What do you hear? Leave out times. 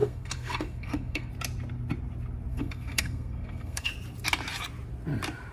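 Scattered metallic clinks and taps of hand tools and parts as a connecting rod cap and piston are taken off the crankshaft of a Nissan SR20DET engine.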